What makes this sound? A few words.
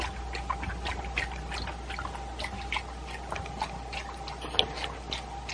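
dog licking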